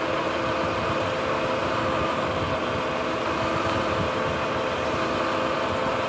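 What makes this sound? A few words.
electric motorbike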